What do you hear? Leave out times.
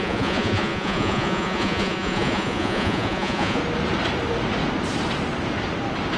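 R160 subway train pulling out of an elevated station and accelerating away, its wheels rumbling and clattering on the rails. Short high whining tones sound as it gets up to speed.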